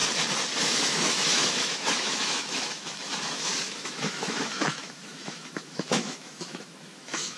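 Rustling and scraping close to the microphone for about four seconds, then a string of sharp clicks and knocks.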